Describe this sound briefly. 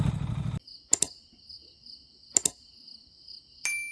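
Triumph Speed Twin's parallel-twin engine running as the motorcycle rides slowly along a mud track, a steady low rumble.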